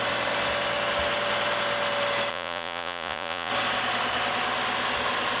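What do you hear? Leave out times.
2004 GMC Envoy's engine idling steadily and smoothly, with no audible misfire now that water has been cleared from the cylinder 4 spark plug well and ignition coil: the engine sounds good.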